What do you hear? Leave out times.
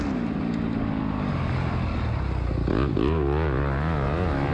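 Dirt bike motors revving up and down while racing over an indoor arenacross track, heard from on board one of the bikes.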